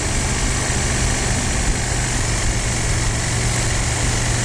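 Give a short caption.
Motorcycle engine running steadily at road speed, with wind rushing past, heard on board the bike.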